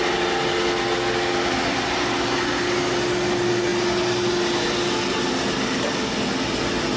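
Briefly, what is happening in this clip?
iRobot Roomba e5 robot vacuum cleaning a wooden floor: a steady two-note motor hum over an even suction rush.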